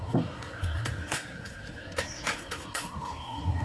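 Hands slapping and patting sesame-coated kömbe dough into patties, with one sharp slap about a third of a second in and a few lighter taps after. Behind it a siren wails, rising slowly for about two seconds and then falling.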